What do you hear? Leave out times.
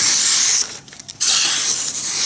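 Freshly honed A2 steel Bravo 1 knife slicing through a sheet of paper in a sharpness test: a short cut.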